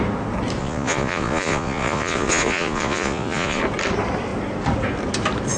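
Screwdriver turning a mounting screw into a hard drive through a PC case's steel drive cage: a run of irregular sharp clicks and ticks, some in quick clusters.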